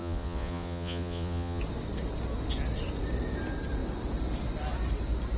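Insects chirring outdoors: a continuous high-pitched buzz with a fast, even pulse, growing a little louder toward the end.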